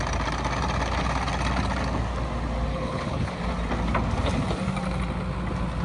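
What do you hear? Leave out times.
Kubota SVL75 compact track loader's diesel engine running steadily as the machine drives on its rubber tracks.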